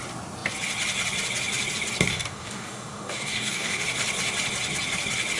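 A wooden stick stirring and scraping acrylic paint around a plastic plate, a steady rubbing that pauses twice, with one light tap midway.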